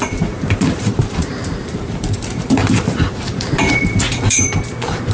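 A small dog scrambling in circles as it chases its own leash: irregular knocks and scrapes, loudest about four seconds in, with a couple of brief high whines, one near the start and one around three and a half seconds in.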